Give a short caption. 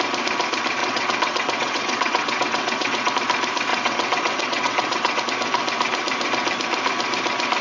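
Metal lathe running steadily with a fine, even mechanical whir while turning a pulley.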